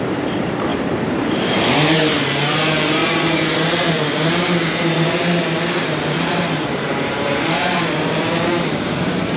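Quadcopter drone's motors spinning up for take-off about one and a half seconds in, a loud buzzing hum whose pitch wavers as it climbs away towing a fishing line, fading near the end. A steady rush of surf and wind runs underneath.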